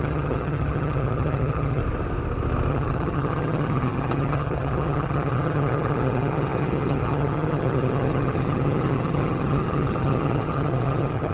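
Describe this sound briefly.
Honda Rebel 1100 DCT's parallel-twin engine running as the motorcycle is ridden.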